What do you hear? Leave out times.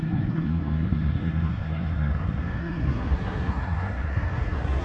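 Road traffic passing close by: cars and vans going past.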